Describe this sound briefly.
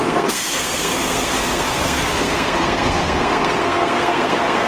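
Seoul subway Line 2 train running, heard from inside the car: a steady rush and rumble with a faint steady whine. The noise shifts briefly.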